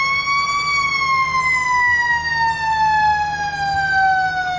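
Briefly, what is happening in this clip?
Several fire truck sirens sounding together.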